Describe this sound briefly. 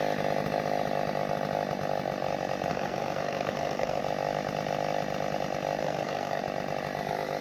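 Two-stroke chainsaw running at a steady pitch.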